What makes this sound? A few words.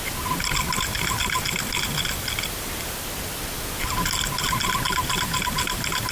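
fishing line rig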